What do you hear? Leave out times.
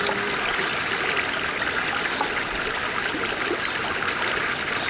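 Steady rush of a flowing stream.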